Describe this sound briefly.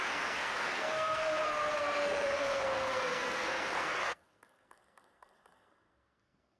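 Spectators applauding and cheering after a point in a table tennis match, with a long drawn-out shout falling in pitch among the clapping.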